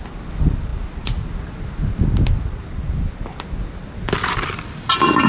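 Cast iron camp oven lid being set on the pot, clanking and clinking metal on metal with its wire bail handle, with a ringing tone, about four seconds in, after a few small scattered clicks.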